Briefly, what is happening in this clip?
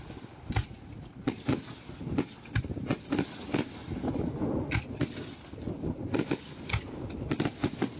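Daytime aerial fireworks.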